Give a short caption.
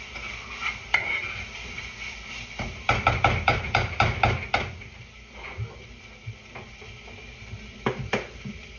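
A spoon stirring and scraping in a pot of sizzling food on the stove.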